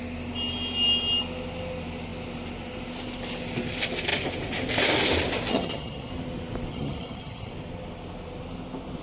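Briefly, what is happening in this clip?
Hyundai 215 excavator's diesel engine running steadily under load while it digs gravel from the riverbed.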